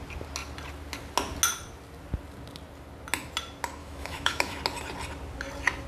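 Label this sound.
spoon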